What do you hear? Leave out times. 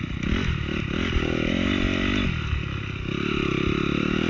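Honda CRF250R single-cylinder four-stroke dirt bike engine under riding load, its note rising and falling with the throttle, over frequent knocks and rattles from the bike.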